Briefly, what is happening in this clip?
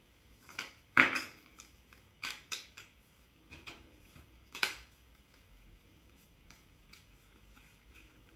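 Board game pieces being handled on a wooden table: cardboard tiles and 3D-printed plastic trays picked up, set down and shuffled, giving irregular light clicks and taps.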